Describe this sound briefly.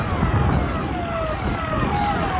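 Riding a two-wheeler through city traffic: steady engine, road and wind noise.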